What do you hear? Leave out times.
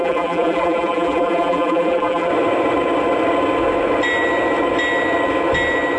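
Sound system of an MTH O-scale ES44DC model diesel locomotive playing a steady diesel engine idle through its speaker.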